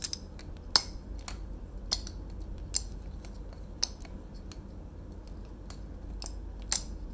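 Clear plastic Squiddy-U clone balisong trainer being flipped: its handles and blade clack together in sharp, irregular clicks, with a pause of a couple of seconds around the middle.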